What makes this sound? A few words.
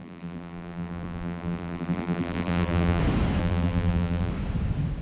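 ocean waves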